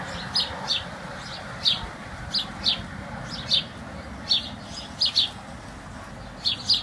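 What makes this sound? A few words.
bird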